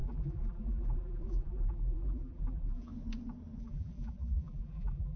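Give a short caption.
Inside the cabin of a 2021 Audi A4 Avant on the move: a steady low road and engine rumble whose pitch rises and eases a few times as the car speeds up and slows. A few faint clicks show up along the way.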